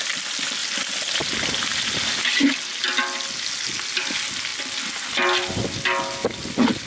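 Sliced onions and green chillies sizzling in hot oil with whole spices in a large aluminium pot, stirred with a ladle that scrapes and knocks against the metal a few times.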